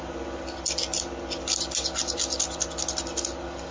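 Old gasket being scraped off the gasket face of a Tillotson chainsaw carburetor with a small hand scraper: a run of short, quick scratching strokes starting about a second in and stopping near the end, with one sharper scrape about two seconds in.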